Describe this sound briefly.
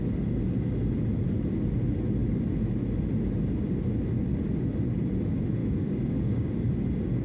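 Jet airliner cabin noise heard from a window seat in flight: the engines and the air rushing past the fuselage make a loud, steady, low rumble, with a faint steady high tone above it.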